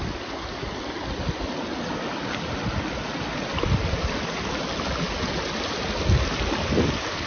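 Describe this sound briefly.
Shallow mountain stream rushing over stones, with rain falling and gusts of wind bumping against the microphone now and then.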